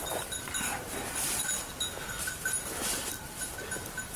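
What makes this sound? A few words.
dog bell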